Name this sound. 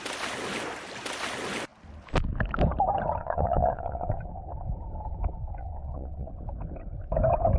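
stream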